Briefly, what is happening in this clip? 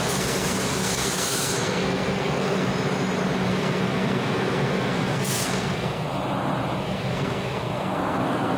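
New York City subway train moving along the station track, with a steady rumble of wheels and motors.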